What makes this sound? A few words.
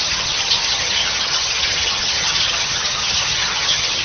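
shower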